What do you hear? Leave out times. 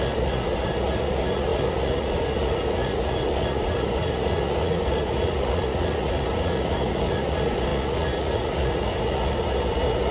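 EMD 12-710G3C-EC twelve-cylinder two-stroke diesel prime mover of an F59PHI locomotive idling, a steady low beat under a steady whine.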